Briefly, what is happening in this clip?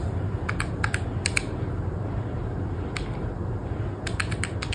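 Keys of a desktop calculator being pressed to work out a subtraction.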